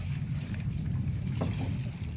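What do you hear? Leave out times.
Steady low rumble of wind and water around a small wooden fishing boat at sea.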